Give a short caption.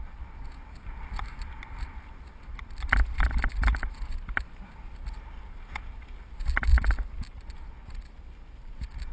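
Cyclocross bike rolling down a dry, gravelly singletrack: steady tyre and rushing noise with the bike rattling and clattering over bumps and stones, and a handful of louder jolts spread through.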